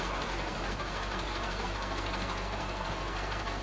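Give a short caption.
Diesel engine of a truck-mounted crane running steadily while it lifts a truck cab.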